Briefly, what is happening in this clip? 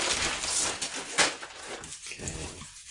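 Padded shipping mailer being torn open and rustled.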